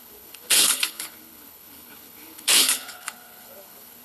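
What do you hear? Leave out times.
KWA KMP9 gas blowback airsoft SMG firing single shots on green gas through a chronograph.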